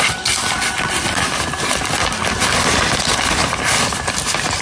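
Black plastic mulch film crinkling and rustling in irregular small crackles as hands press soil around a tomato seedling planted through it.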